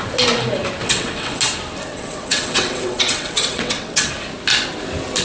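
Irregular sharp clicks, roughly two a second, some close together in pairs.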